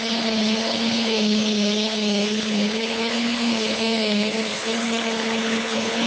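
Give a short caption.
Modified garden pulling tractor's engine running flat out under load, its pitch holding high with small wavers while it struggles against the sled.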